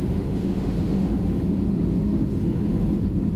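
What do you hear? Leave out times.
Airbus A320 cabin noise from a window seat while the airliner taxis before take-off: a steady, loud low rumble of the running jet engines and the airframe rolling on the ground.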